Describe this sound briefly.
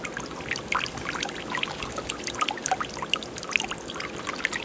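Water trickling and splashing without pause in a stone birdbath fountain, with a chickadee bathing in the water.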